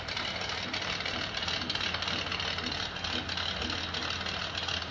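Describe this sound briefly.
The small electric motor and gear drivetrain of a 1/35-scale micro RC crawler whine as it drives, and the pitch rises and falls with its speed.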